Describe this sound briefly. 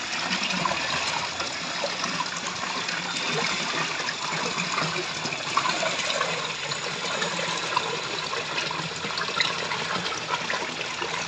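Spring water pouring steadily from several pipe spouts and splashing into the pool beneath them.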